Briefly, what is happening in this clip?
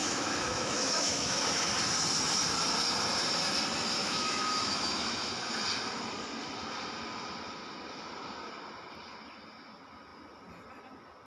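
Citilink Airbus A320 jet airliner passing low overhead on landing approach with its gear down.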